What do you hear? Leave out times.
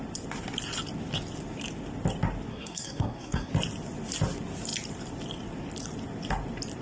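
Close-up eating of fried chicken and rice: chewing and biting, with many short crunches and clicks scattered over a steady low hum.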